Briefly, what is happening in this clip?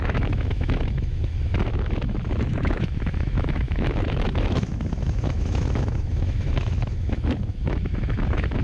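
Loud wind buffeting on the microphone of a moving motorcycle, with the motorcycle running steadily underneath.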